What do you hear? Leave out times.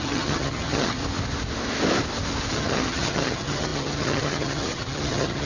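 Outboard motor running under way on a small open boat, a steady mix of engine noise, water rushing past the hull and wind buffeting the microphone.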